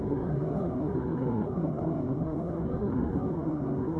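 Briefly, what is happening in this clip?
Steady cabin noise of an Airbus A319 in descent: the even rumble of engines and airflow heard from a window seat.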